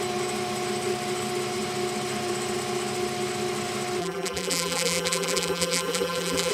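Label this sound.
lathe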